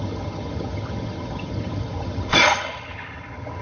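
A .22 LR bullet striking a steel plate target close by: one sharp clang about two and a half seconds in, with a high ring that dies away within half a second.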